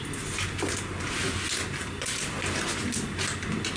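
Laptop packaging being handled and unwrapped: irregular crinkles and light clicks of paper and plastic wrapping.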